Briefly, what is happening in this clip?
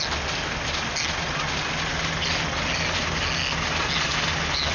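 A vehicle engine idling steadily, with short high bird chirps now and then over it.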